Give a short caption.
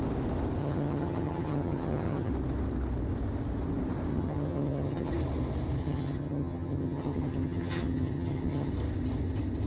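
Dirt-track race car's engine running steadily at low to moderate revs, heard from inside the car's cockpit.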